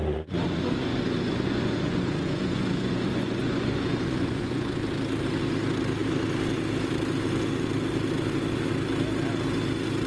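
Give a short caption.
Mini excavator engine running steadily while its auger attachment works at a ground anchor in sand.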